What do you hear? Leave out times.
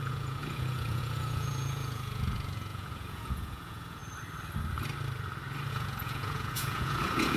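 Small motorcycle engine running at low revs while the bike creeps through slow traffic, heard from the rider's position.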